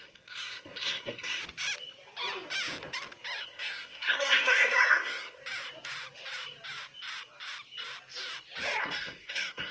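Baby hamster squeaking in a rapid run of short, high-pitched chirps, about three a second, with one longer, louder squeal about four and a half seconds in.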